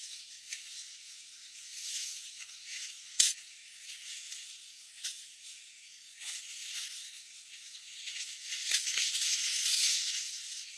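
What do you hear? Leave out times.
Footsteps and rustling in dry leaf litter and undergrowth.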